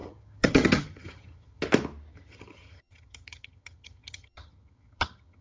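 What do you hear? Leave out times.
Hands handling and unwrapping a gift-wrapped box and cardboard packaging on a paper mat: a string of sharp taps and thuds.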